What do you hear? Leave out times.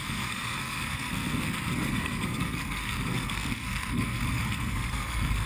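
A small race car running at speed on track: the engine's drone under heavy wind buffeting on the outside-mounted camera's microphone.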